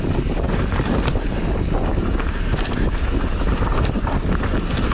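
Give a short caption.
Wind rushing over the microphone of a camera on a mountain bike riding down a trail, with the tyres and frame clattering and knocking over rough ground.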